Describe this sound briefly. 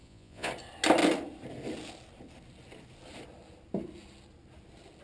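Hands working on the engine bay of a VW T3 Vanagon with the diesel engine off.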